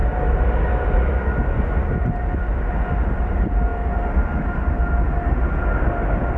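Boeing 777 twin-engine airliner on its takeoff roll at takeoff thrust: a steady, deep jet rumble with a high whine held at an even pitch.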